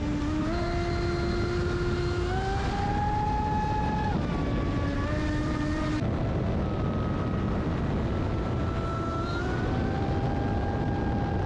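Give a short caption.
Onboard sound of a Traxxas Spartan RC boat at high speed: the high-pitched whine of its 1600kv brushless motor over a constant rush of water.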